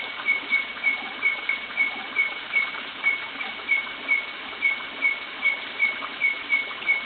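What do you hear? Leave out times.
Night forest sounds.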